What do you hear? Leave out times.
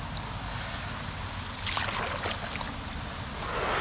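Heavy rain on open water and wind buffeting the microphone, a steady rumble with many small patters, with the splashing of paddling a float tube across the water.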